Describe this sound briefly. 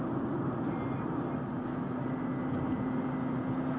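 Car travelling at highway speed, heard from inside the cabin: steady engine and tyre noise with a constant low hum.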